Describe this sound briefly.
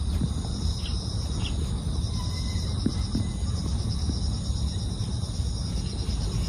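A chorus of insects trills steadily in several high layers, one pulsing rapidly, over a low outdoor rumble.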